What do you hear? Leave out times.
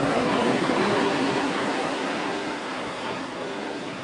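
Sea surf.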